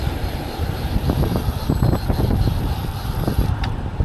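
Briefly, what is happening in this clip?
Wind buffeting the microphone of a DJI Osmo Action 4 action camera during a road-bike ride, an uneven low rumble, with a few faint clicks.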